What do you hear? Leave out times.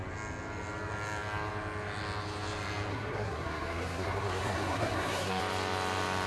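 Several vintage racing snowmobiles with two-stroke engines running at high revs as they accelerate across the ice, the whine of the engines rising and growing steadily louder as the sleds come closer.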